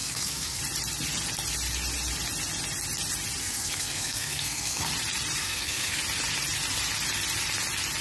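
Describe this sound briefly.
Bell peppers and onion sizzling steadily in a hot non-stick frying pan as they are stir-fried, with scattered light knocks of a wooden spatula against the pan.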